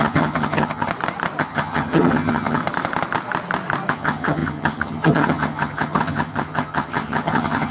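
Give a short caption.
Blank gunfire in a World War I battle reenactment.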